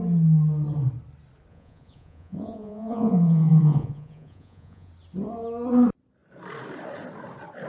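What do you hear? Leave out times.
Male lion roaring.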